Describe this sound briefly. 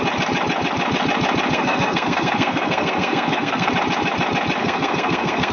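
Small engine of a motorized outrigger fishing boat running steadily, with a fast, even chugging.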